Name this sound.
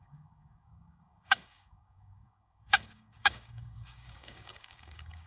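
squirrel call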